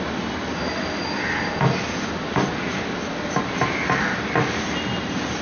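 A hand handling a sheet of paper: a faint steady rubbing with six sharp taps, the two loudest about one and a half and two and a half seconds in and four smaller ones close together a little later.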